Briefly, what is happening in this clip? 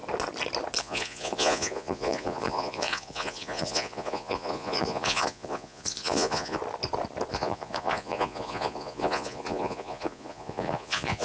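Close-miked eating of fried chicken drumsticks dipped in cheese sauce: crunchy bites into the coating and wet, sticky chewing, with many sharp crackles and smacks.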